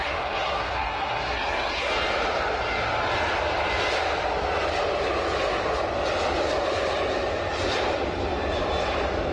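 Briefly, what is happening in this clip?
Boeing 737-800's CFM56 jet engines spooling up for takeoff.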